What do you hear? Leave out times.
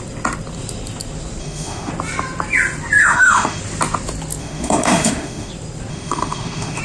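Small sharp clicks of steel tweezers against a Seiko 6309 automatic watch movement.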